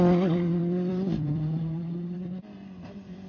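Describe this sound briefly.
Rally cars at full throttle on a tarmac stage, engines revving hard, the note climbing and dropping back through gear changes.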